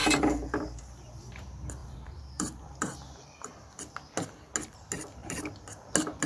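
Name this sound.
fork on pan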